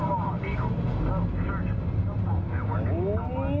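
Mission: Space simulator ride's launch soundtrack in the capsule: a steady low rumble with voices over it, and a rising whine about three seconds in.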